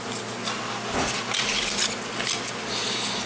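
Trading cards being flipped through by hand, three light snaps of card edges about a second apart as each card is moved off the stack.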